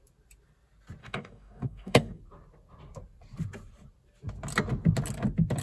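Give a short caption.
Hand-tool work on a car's front seat: a string of separate knocks, clicks and metal clatter from tools and loose parts, with quieter rubbing between.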